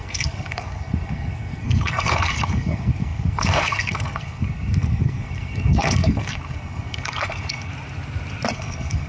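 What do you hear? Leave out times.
Hands groping and splashing in shallow muddy water.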